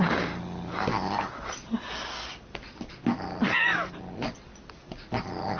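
Dog growling and yipping in several short bouts while play-fighting with a cat, the loudest call about three and a half seconds in.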